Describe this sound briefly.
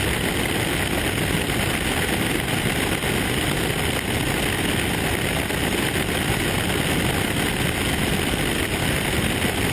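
Steady in-flight roar of a CubCrafters Carbon Cub SS at cruise: its four-cylinder piston engine and propeller running evenly under rushing airflow.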